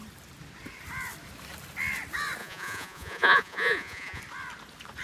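Crows cawing, a string of short caws one after another, the two loudest a little past the middle.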